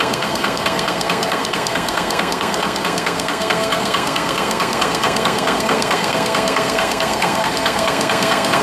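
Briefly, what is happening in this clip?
Reel-to-pack continuous-stationery printing and converting machine running, with a fast, even clatter over a steady hum.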